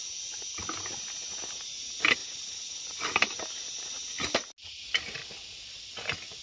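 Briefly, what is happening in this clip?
Steady high-pitched insect chorus, like crickets or cicadas.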